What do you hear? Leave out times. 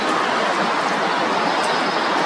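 Steady outdoor background noise.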